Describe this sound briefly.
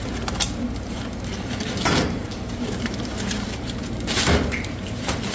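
Aluminium foil crinkling and metal tongs clicking against a stainless steel bowl as foil-wrapped roasting tomatoes are opened, several separate knocks.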